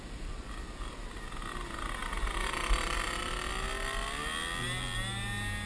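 Small two-stroke petrol engine (Evolution GX10, 10cc) of a radio-controlled model plane flying past, loudest about two and a half seconds in. Its note falls in pitch as it passes, then rises and holds steady near the end, under a low wind rumble.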